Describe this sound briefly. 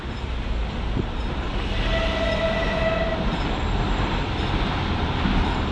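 Steady rumble of a passing vehicle.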